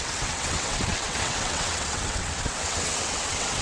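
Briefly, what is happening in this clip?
Small freshwater lake waves breaking and washing over a pebble shore, with wind buffeting the microphone as a low, uneven rumble.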